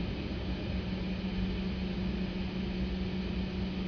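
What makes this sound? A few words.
jet engine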